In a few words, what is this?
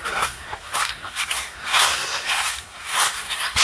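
footsteps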